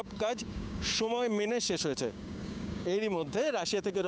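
A man speaking Bengali in a piece to camera, over a steady background hum.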